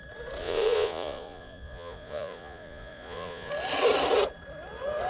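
1/10-scale HG P407 Toyota Hilux RC crawler's electric motor and gearbox whining as it crawls over dirt, the pitch rising and falling with the throttle. It gets louder in bursts about half a second in, around four seconds in and near the end.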